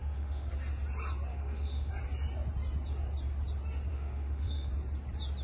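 Small caged songbirds chirping in repeated short, high, falling notes, over a steady low rumble.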